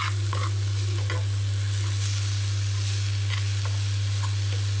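A metal spoon scraping and knocking against a kadai while stirring coarsely ground ivy gourd and green chilli chutney, which sizzles in oil with its water already cooked off. A steady low hum runs underneath.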